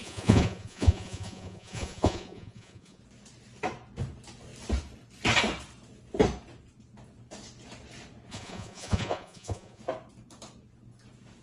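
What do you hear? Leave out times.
Things being handled, moved and set down while unpacking: irregular knocks, bumps and clatter.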